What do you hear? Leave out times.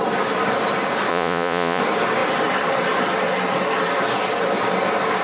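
Steam-hauled passenger train behind Bulleid West Country Pacific 34046 running slowly along a station platform, heard from an open coach window. A steady, even running noise of the moving train, wheels on rails, with no distinct beats.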